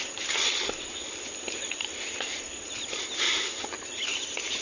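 Steady high-pitched insect chorus, with footsteps swishing through grass and a few short clicks, the sharpest about two and a half seconds in.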